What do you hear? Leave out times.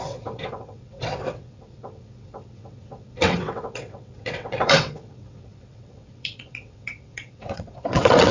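Kitchen handling noises: scattered clicks, knocks and clatters of utensils and dishes.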